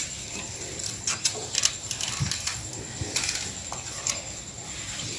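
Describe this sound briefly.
Light scattered taps and scuffs of a baby monkey crawling and climbing over a bed and wooden furniture.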